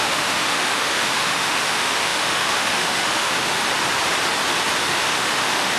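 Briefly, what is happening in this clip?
Steady rain falling: a dense, even hiss in which no single drops stand out.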